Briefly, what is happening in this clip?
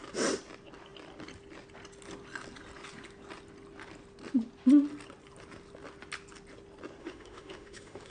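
Close-up chewing of mouthfuls of sliced pickled ginger: soft crunches and small wet mouth clicks scattered throughout, with a couple of brief hummed "mm" sounds, over a faint steady hum.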